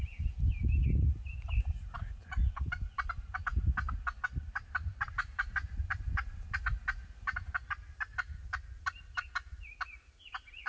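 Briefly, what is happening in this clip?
Turkeys calling: a long run of rapid clucking notes mixed with small high peeping calls, over a low rumble that comes and goes.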